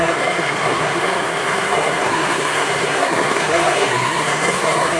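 Diesel engines of a Vögele Super 1800-2 asphalt paver and a dump truck running together as the truck unloads into the paver's hopper, making a loud, steady, even din.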